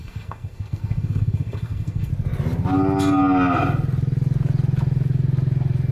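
One loud, drawn-out moo from one of the penned beef cattle about two and a half seconds in, lasting about a second. Under it, a steady low engine drone starts about half a second in and keeps on.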